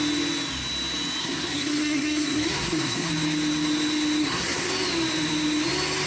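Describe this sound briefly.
Cordless drill running a small bit, 1/8 or 3/16 inch, into the shell of a giant horse conch, the motor whine stepping up and down in speed as the trigger is eased and squeezed.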